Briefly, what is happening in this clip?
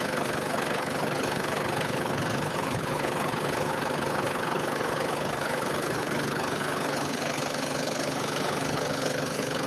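Mahindra Bolero DI's four-cylinder direct-injection diesel engine idling steadily, heard close over the open bonnet, with about 100,000 km on it.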